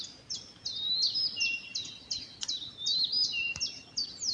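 Small songbirds singing in woodland: a steady run of short, high notes that sweep downward, several a second, with a few lower notes among them.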